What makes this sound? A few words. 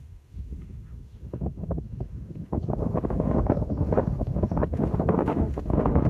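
footsteps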